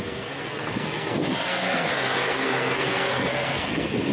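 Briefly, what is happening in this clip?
A vehicle passing by.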